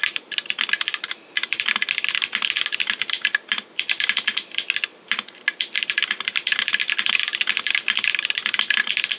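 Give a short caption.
Fast, steady typing on a custom 60% mechanical keyboard: Holy Panda tactile switches lubed with Tribosys 3204, in a black aluminum KBDfans Tofu60 case with ePBT keycaps. A dense run of keystroke clacks with a few brief pauses, a sound the builder calls pretty good but a little hollow.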